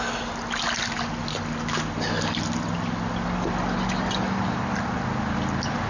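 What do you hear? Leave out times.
Pool water sloshing and lapping as a swimmer swims breaststroke, with many short, sharp splashes from the strokes scattered throughout, over a faint steady low hum.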